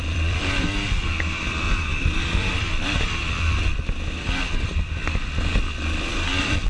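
Off-road dirt bike engine running hard on a rough trail, the revs rising and falling repeatedly with the throttle, heard close up from a camera on the bike, with frequent short knocks throughout.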